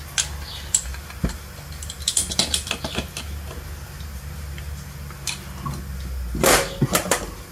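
Light metallic clicks and taps of a wrench and small carburetor parts being handled on a workbench, with one sharp, much louder knock about six seconds in, then a few lighter taps.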